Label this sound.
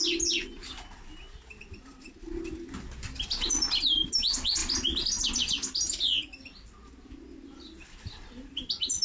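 goldfinch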